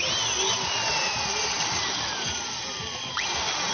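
Electric hand drill with a 10 mm bit boring into a motorcycle cylinder head to cut a seat for a thread insert. The motor starts with a whine that sinks steadily in pitch as the bit bites, then speeds up again twice near the end.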